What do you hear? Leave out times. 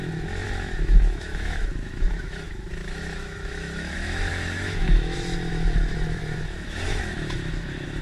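Minibike engine being ridden on a bumpy dirt track, revving up and easing off again and again. A few sharp knocks cut through the engine noise as the bike goes over rough ground.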